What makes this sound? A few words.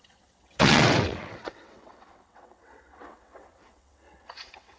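gunshot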